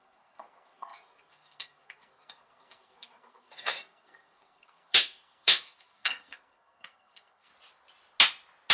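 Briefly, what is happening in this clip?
Hand hammer blows on hot leaf-spring steel at the anvil, driving a punch into the axe blank to open the eye.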